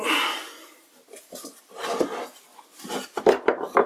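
A drill press boring through wet oak stops at the start and winds down, fading out within the first second. Then come scattered light knocks and rubs of the oak workpiece being shifted on the drill press table, growing more frequent toward the end.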